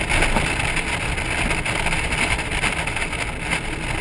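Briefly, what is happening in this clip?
Honda Gold Wing motorcycle and its trailer cruising at highway speed: a steady rush of wind and road rumble, with wind noise on the microphone.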